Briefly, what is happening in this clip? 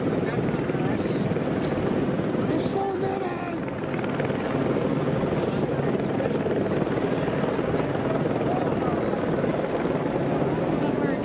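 Helicopter flying overhead.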